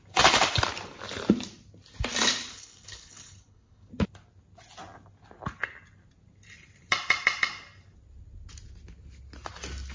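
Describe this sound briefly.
Small plastic containers of glitter being opened and shaken out, and clay pieces set into a tray of slime: irregular bursts of clicking, rattling and scattering sounds with short quiet gaps between.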